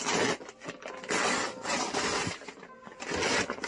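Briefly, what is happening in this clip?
Brown paper mailing bag torn open and crumpled by hand: loud crinkling and tearing in repeated bursts.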